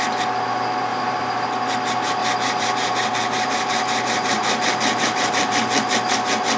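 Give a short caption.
Metal lathe running with a steady whine.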